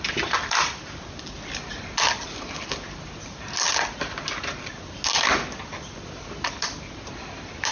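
Small stones and bits of moss and dirt being picked through by hand and put into a small plastic cup: a handful of scattered clicks and short rustles, with quiet between.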